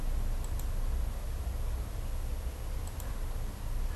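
Two faint computer mouse clicks, one under a second in and one just after three seconds, over a steady low background hum.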